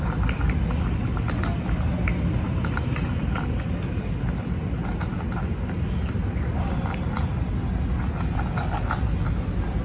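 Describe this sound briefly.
Cats eating dry kibble from metal bowls: many small, irregular crunching clicks over a steady low hum.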